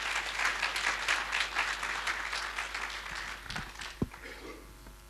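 Audience applauding at the end of a talk, a dense patter of many hands that dies away over about four seconds. A single sharp knock sounds just after the clapping fades.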